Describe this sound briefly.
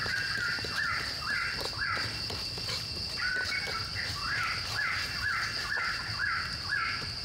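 Birds chirping continuously in quick runs of short repeated notes, over a steady high-pitched insect drone.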